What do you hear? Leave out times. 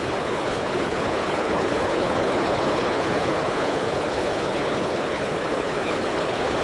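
Steady rush of ocean surf and wind, swelling and easing gently a couple of times.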